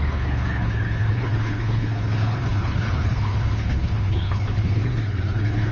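Royal Enfield Continental GT 650 motorcycle engine running steadily as the bike cruises along, heard from the rider's seat with wind rushing over the microphone.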